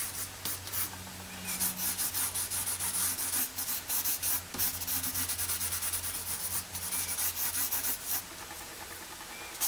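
Pencil on paper, shading in quick repeated back-and-forth strokes with a couple of brief pauses, over a low steady hum.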